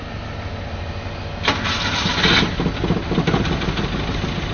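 Daihatsu Gran Max engine cranked by the starter about one and a half seconds in, catching within a second and settling into a rough, uneven idle: the engine is misfiring.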